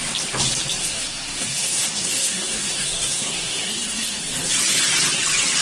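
Water running into a bathtub as a small dog is rinsed, a steady rush that grows louder about four and a half seconds in.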